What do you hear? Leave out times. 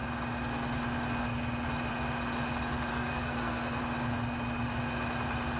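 Drill press running steadily with a constant hum and a faint high whine as its bit drills a pilot hole in a steel plate.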